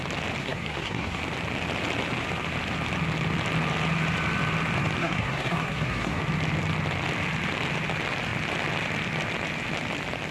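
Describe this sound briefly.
Heavy rain falling steadily on an umbrella while thunder rumbles.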